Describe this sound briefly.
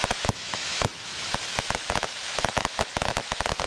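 Aerial fireworks shells bursting into crackling stars: a dense crackle of many small pops.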